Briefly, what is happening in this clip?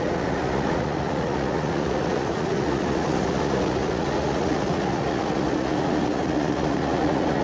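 Diesel locomotives idling steadily while standing at the platform, a constant engine rumble with a faint steady whine.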